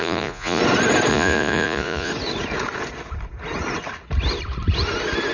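A 3500kv brushless electric motor in an RC monster truck whining as it is driven, its pitch rising and falling several times as the throttle is worked.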